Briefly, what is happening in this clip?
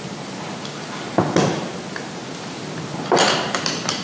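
A few light, sharp metallic clicks and taps from handling a piston fitted with its rings in a ring compressor.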